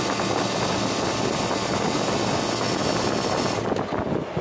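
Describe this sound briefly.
Newly fitted single-phase, capacitor-run fan motor running steadily, with a constant rush of air and motor drone.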